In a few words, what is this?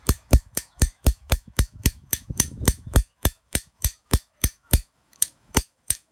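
ratchet wrench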